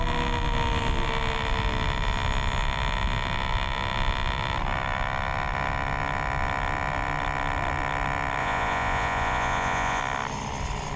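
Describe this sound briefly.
Steady electrical hum and buzz on the plane's FPV camera audio while the landed Skysurfer sits still on the ground.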